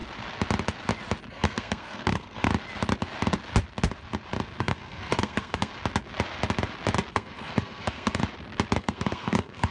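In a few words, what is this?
fireworks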